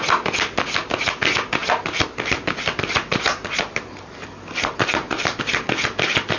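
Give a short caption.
A tarot deck shuffled by hand.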